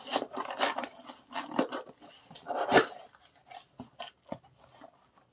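A white cardboard mailer box being worked open by hand: flaps scraping and crackling in short bursts, with one sharp snap about three seconds in.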